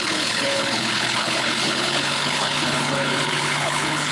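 Diesel engine of a heavily loaded six-wheel-drive logging truck running steadily under load as it crawls up a muddy forest track, blowing dark exhaust smoke.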